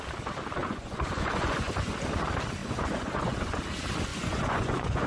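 Small lake waves washing in over a shallow, rocky shoreline in an uneven wash and splash, with wind buffeting the microphone.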